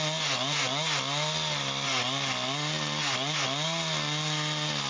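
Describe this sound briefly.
Petrol chainsaw running under load, cutting lengthwise along a log; the engine note keeps wavering up and down as the chain bites into the wood and recovers.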